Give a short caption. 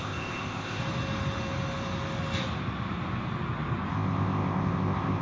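Car wash machinery running with a steady rushing noise.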